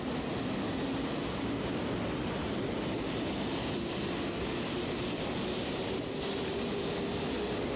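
E5 series Shinkansen pulling out of the station and gathering speed past the platform. Its wheels and running gear make a steady loud rush, and a motor whine climbs slowly in pitch as it accelerates.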